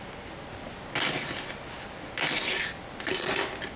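Hands handling yarn and a needle at a cloth doll's head: three brief rustles, the last a cluster of small clicks near the end.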